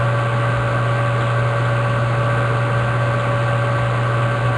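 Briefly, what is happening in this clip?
Steady electrical hum with hiss, holding several fixed pitches.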